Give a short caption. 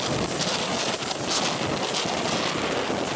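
Wind buffeting the microphone over a steady rush of heavy storm surf breaking against and over a stone harbour breakwater, with no separate crashes standing out.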